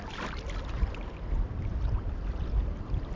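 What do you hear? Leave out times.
Canoe paddle strokes splashing and dripping in the water as the canoe glides along, with water washing past the hull. Wind rumbles on the microphone in gusts.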